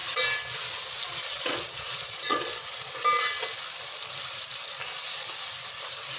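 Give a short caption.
An onion, tomato and green-chilli masala sizzling as it fries in oil in a metal pot, stirred with a metal spoon.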